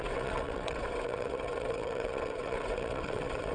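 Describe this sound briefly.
Steady rush of wind over an action camera's microphone mixed with the rumble and rattle of a Diamondback hardtail 29er mountain bike riding fast down a rough dirt trail, with frequent small knocks from bumps.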